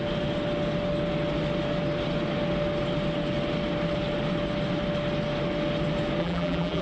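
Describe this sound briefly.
Machinery of a fried snack-pellet production line running: a loud, even mechanical noise of motors and fans with a steady humming tone.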